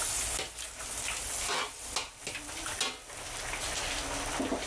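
A metal ladle stirring a wok of simmering lomi broth over a gas burner: a steady sizzling hiss, with several sharp clanks of the ladle against the wok.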